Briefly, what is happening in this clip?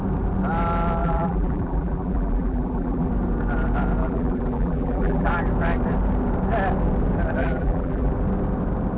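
Vehicle running along a country road, heard from inside the cabin: a loud, steady low rumble of engine and road noise, with snatches of indistinct talk over it.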